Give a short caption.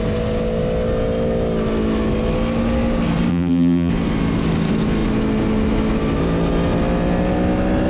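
Aprilia Tuono V4 Factory's V4 engine at racing speed. The revs climb and drop repeatedly, with short steps down in pitch at the gear changes and longer falls as it slows for corners.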